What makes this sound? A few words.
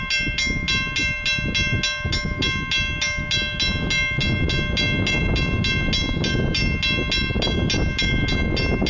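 crossing bell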